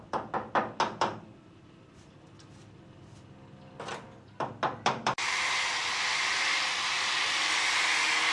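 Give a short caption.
Electric angle grinder cutting through the corroded steel floor sheet of a truck bed, with a loud, steady grinding and a motor whine.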